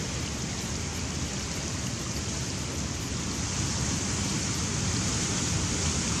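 Rough sea surf washing over a rocky shore: a steady, deep rushing noise of waves with no breaks.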